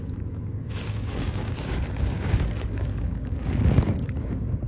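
Plastic postal bag and the lure packets inside it crinkling and rustling as the parcel is opened and handled, starting about a second in, over a low steady hum.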